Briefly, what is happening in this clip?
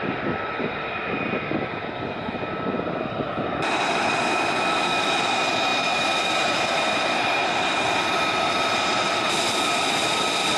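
Lockheed Martin F-35A Lightning II's single Pratt & Whitney F135 turbofan running at low power on the ground during taxi: a steady high-pitched whine made of several held tones over a rushing noise.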